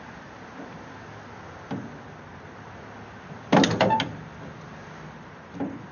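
2008 Ford F-250 plastic tail light housing being pried from its mounting: a quick cluster of sharp clicks and clunks about three and a half seconds in, as its tabs let go, with lighter knocks before and after.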